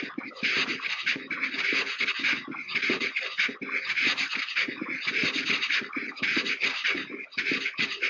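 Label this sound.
footsteps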